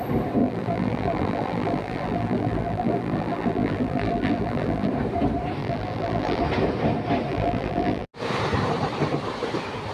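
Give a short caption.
A moving passenger train heard from its open door, its wheels clattering over the rails at speed with steady running noise.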